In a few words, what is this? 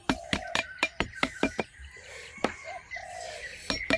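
knocking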